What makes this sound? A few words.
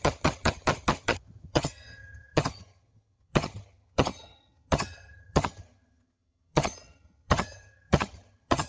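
pistol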